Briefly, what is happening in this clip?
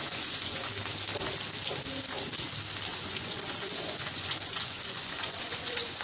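Sliced small onions frying in hot oil in a non-stick wok.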